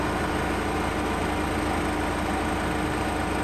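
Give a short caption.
Sandvik DS311 mining rig running at a steady idle: a constant, even engine drone with a steady hum, while the cab air conditioning is running in normal cycling.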